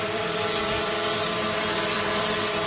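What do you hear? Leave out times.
DJI Mavic Pro quadcopter hovering, its propellers giving a steady high buzz with a few held tones.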